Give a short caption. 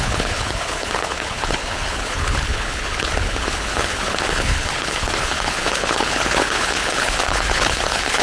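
Heavy rain falling steadily, with many single drops heard as fine, sharp ticks against the even hiss.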